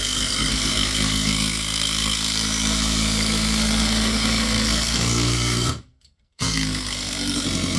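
DeWalt DCF850 cordless impact driver hammering a 150 mm screw into 6x2 timber. It runs in one long burst of about six seconds, stops for half a second, then runs again for a shorter burst to finish the screw. It sinks the screw without stalling.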